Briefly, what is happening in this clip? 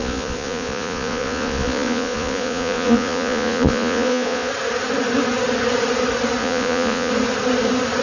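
Honeybees buzzing in a steady hum at the hive entrance, many crawling and some flying. A few brief knocks break in.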